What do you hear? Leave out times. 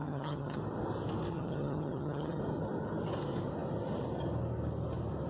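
Steady road and engine noise of a car driving on the freeway, heard from inside the cabin.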